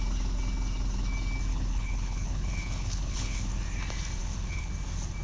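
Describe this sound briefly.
A truck's reversing alarm beeping at an even pace over the low running of its engine.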